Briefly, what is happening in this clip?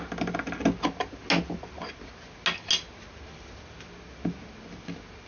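Metal tin handled on a wooden workbench and its lid worked off: a run of small clicks and tinny clanks.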